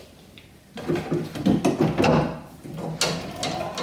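Lid of a wooden trunk being handled and lifted open, with knocks and scraping. The loudest knock comes a little past halfway through.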